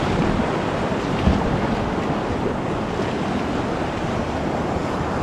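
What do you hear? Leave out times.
Whitewater rapids rushing loudly close by, with wind buffeting the microphone.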